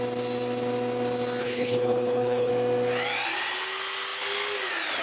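A thickness planer runs with a steady hum while a small piece of wood feeds through its cutterhead; the cutting hiss eases off about two seconds in. After about three seconds a sliding miter saw takes over, spinning up, crosscutting a thin wood strip and winding down, its pitch rising and then falling.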